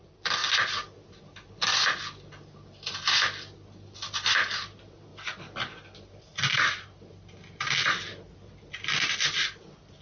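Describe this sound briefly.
Kitchen knife dicing an onion on a plastic cutting board.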